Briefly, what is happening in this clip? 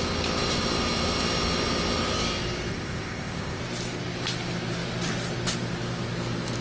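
Room air conditioners running: a steady fan-and-compressor hum with a low, even drone.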